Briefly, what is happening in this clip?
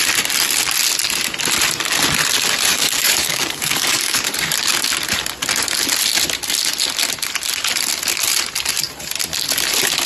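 Crinkling and crackling of plastic and foil packaging bags as they are pulled open and stripped off a crypto-mining machine, irregular throughout, with a few sharper, louder crackles.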